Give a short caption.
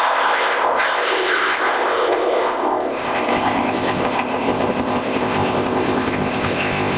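Norfolk Southern GP38-2 locomotive sounding its Nathan P5 five-chime air horn as it approaches.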